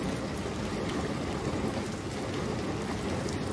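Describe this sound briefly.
Steady rain with a dense patter of drops, and low rumbles of distant thunder swelling up a few times.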